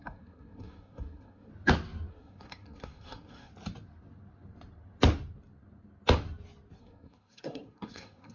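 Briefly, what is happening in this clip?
A cleaver chopping pig's trotters on a thick wooden chopping block.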